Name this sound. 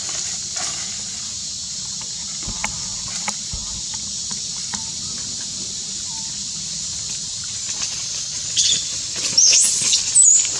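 monkey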